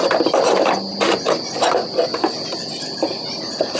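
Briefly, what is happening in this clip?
Scrap wood offcuts knocking and clattering against each other and the sides of a wooden bin as they are rummaged through and pulled out, in irregular knocks with short quiet gaps. A steady high-pitched tone sounds underneath.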